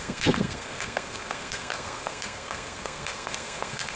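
A child skipping rope on pavement: the rope slapping the paving and sandals landing in a steady rhythm, with sharp clicks about every 0.7 s and fainter taps in between.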